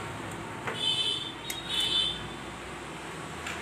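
Two short, high-pitched buzzer-like beeps, the first about a second in and the second right after, over a steady background hum.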